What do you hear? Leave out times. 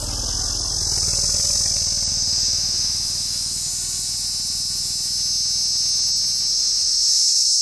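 Cicada singing.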